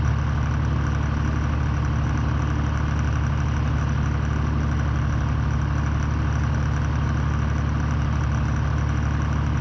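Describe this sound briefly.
Treefarmer skidder engine running steadily at an even, unchanging speed, loud and close, with a strong low hum and no revving.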